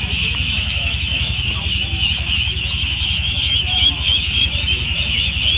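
A large flock of ducklings peeping all at once, a dense, unbroken chorus of high chirps over a low steady rumble.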